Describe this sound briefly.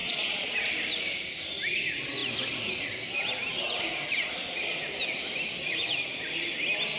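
Many caged songbirds singing at once: a dense, unbroken chorus of quick high chirps and down-slurred notes over a low background murmur.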